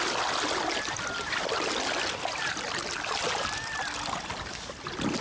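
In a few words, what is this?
water splashing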